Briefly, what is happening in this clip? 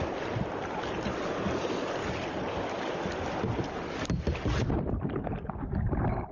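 Fast river water rushing around a kayak, with wind on the microphone.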